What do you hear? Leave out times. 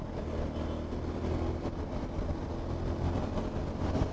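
Motorcycle engine running steadily at cruising speed, heard from the rider's seat: a Yezdi Adventure's single-cylinder engine holding an even note, with road and wind noise underneath.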